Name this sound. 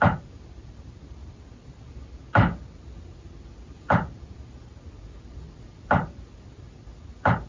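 piano action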